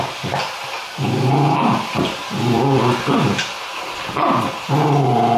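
A dog growling in several drawn-out stretches with a wavering pitch, with short sharp sounds in between.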